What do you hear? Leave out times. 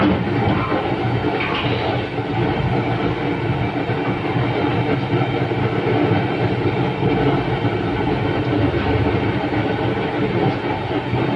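Gas burner flame under an empty cast-iron sizzling plate, making a steady rush of noise as the plate is preheated.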